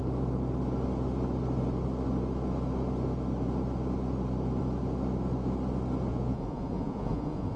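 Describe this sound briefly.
Cabin sound of a 1978 Cessna 172: the four-cylinder Lycoming engine and propeller run steadily.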